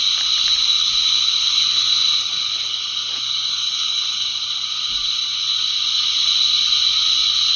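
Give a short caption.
Furnace draft inducer's shaded-pole motor running free on the bench without its squirrel cage. It gives a steady, high-pitched squeal over a low electrical hum and comes on suddenly. The squeal is the sign of its worn front bearing, the one that gave out.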